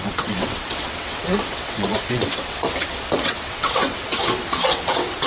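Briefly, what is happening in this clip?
Metal spoon scraping and clinking against the inside of a metal pot in quick repeated strokes as cooked food is scooped out onto a plate.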